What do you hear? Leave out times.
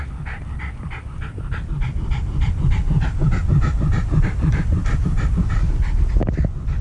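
Wire-haired fox terrier panting right at a harness-mounted action camera.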